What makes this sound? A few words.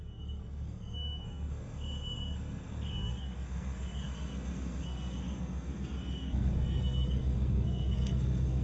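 excavator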